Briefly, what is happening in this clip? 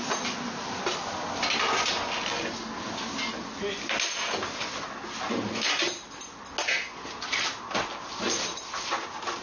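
Irregular metallic clinks, knocks and rattles of a perforated steel-tube exoskeleton backpack frame and its straps being handled and worked onto a mannequin.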